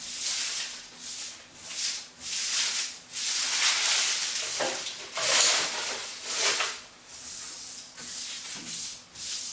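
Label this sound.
paper rustling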